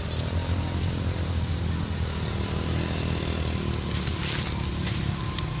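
A steady low rumble runs underneath, with a short rustle and crackle of dry fallen leaves about four seconds in as a macaque forages through them.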